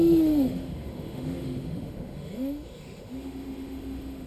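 Electric whine of the RC excavator's Actuonix linear servos driving the arm and bucket in stop-start runs: one long steady run that winds down about half a second in, then several shorter, quieter runs, one rising in pitch.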